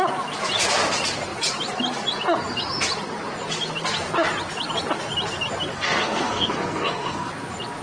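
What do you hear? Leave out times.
Chicks peeping and a hen clucking as they feed.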